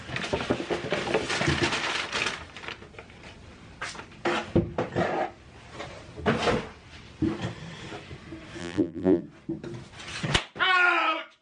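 Paper takeout bags and wrappers rustling and knocking as they are handled, with short bits of voice. Near the end, a sharp click and a sudden drop to quiet, then a drawn-out voiced whine lasting about a second.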